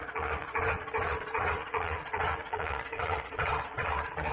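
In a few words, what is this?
tractor engine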